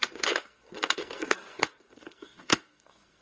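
Hard plastic clicking and clattering as a VHS cassette is pushed into a clear plastic clamshell case and handled, with one sharp click about two and a half seconds in.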